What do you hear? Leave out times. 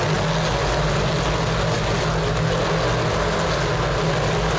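Race-car engines running steadily at one constant pitch: a loud, continuous engine drone with a low hum, with no car sweeping past.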